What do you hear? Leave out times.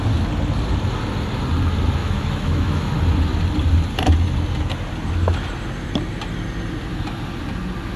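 Road traffic: motor vehicles running close by, mixed with wind noise that fades steadily as the bicycle slows.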